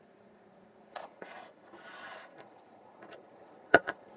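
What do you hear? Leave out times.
Glass jars full of water being handled and set down on a stone worktop: a brief rustle of handling.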